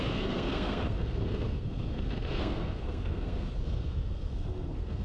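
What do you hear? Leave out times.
Wind buffeting the microphone over the hiss and scrape of a snowboard's edges on firm, packed snow, the scraping swelling and fading with each turn.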